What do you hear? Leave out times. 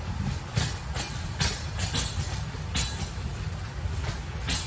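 Bangladesh Railway intercity passenger coaches rolling past at speed.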